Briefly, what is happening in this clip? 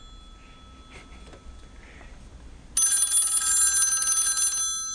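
Mechanical bells of a push-button desk telephone ringing in two bursts.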